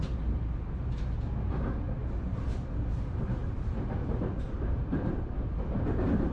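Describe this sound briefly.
Electric commuter train running on track, heard from inside the car.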